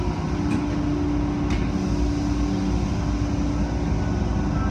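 Steady machinery hum and rushing spray of an automatic car wash tunnel running behind a glass viewing window, with a low steady tone and two faint ticks about a second apart near the start.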